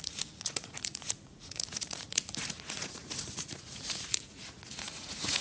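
A tampon's thin, soft plastic wrapper being crinkled and torn open by hand, with irregular crackling and tearing.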